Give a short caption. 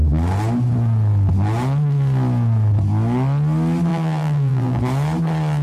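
Toyota Vios's engine idling.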